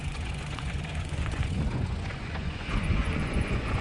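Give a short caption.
Mountain bike descending a loose dirt and gravel trail: tyres crunching over stones and the bike rattling with many small knocks over the bumps, with wind buffeting the helmet-mounted microphone.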